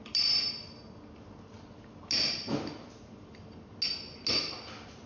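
Hardened steel gearbox parts clinking together as the first/second selector slider with reverse teeth is fitted onto the hub on the pinion shaft of a Quaife sequential gear kit: four sharp metallic clinks, each with a brief ring, the last two about half a second apart.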